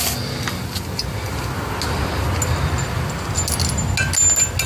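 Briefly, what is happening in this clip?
Small metal parts clinking and tapping as screws and a tool are handled at a rusty brake disc and hub.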